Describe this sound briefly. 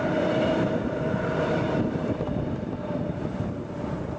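Rhaetian Railway Bernina line train running through a tight curve, heard from an open window: the steel wheels squeal in high, steady whistling tones that come and go several times, over the constant rumble of the running gear.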